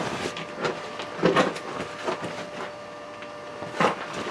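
Metal handling noises as a freshly cut gear is taken off the milling machine and handled: irregular clicks, knocks and scrapes of metal parts and tools, with louder knocks about one and a half seconds and four seconds in.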